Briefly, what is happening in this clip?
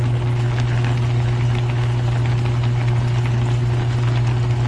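Steady low electric hum of a kitchen cooking appliance running while food cooks.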